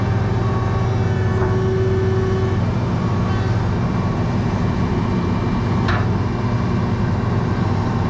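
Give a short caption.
Komatsu PC800-7 hydraulic excavator's six-cylinder turbodiesel running under load as the machine swings and works its boom and bucket.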